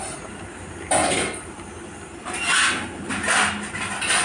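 Young parakeet giving about four short, raspy begging calls while being hand-fed bread.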